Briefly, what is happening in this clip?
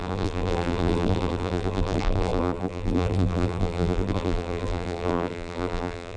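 Mountain bike riding fast down a rough trail: the tyres roll over rough ground and the bike rattles with many small knocks, with wind rushing over the microphone.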